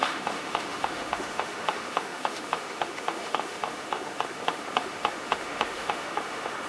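Steel blade of a Tosa-style multipurpose kitchen knife stroked back and forth on a wet natural whetstone, a short scrape at each stroke. The strokes come in a steady rhythm of about three to four a second.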